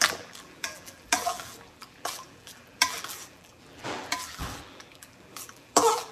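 Fork beating raw eggs in a stainless steel mixing bowl: irregular scraping and clinking of metal on metal, with a few louder strokes.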